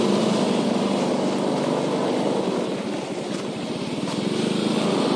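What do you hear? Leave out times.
Motor scooter engine running at low speed.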